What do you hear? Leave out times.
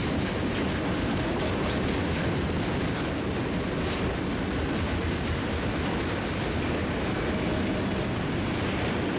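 Freight train of autorack cars rolling past on jointed track: a steady, loud rumble and clatter of steel wheels on rail.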